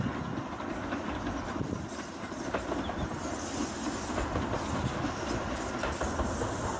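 BR Standard 4 steam tank locomotive and its coaches approaching, wheels clattering over the rail joints with scattered sharp clicks, getting gradually louder.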